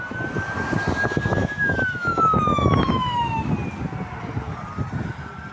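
Ambulance siren sounding one long wail that rises slightly, then falls in pitch for about two seconds, over the noise of passing motorway traffic.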